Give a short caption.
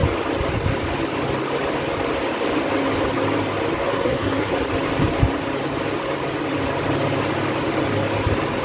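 Steady machine hum, like a motor or fan running, with a constant low drone. A few light taps of chalk on the blackboard stand out briefly.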